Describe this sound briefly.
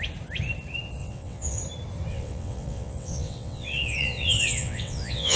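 A songbird singing faintly.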